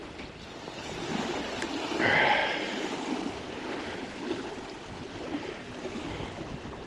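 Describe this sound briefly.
Small waves lapping and washing over a pebble shoreline, rising and falling in uneven swells.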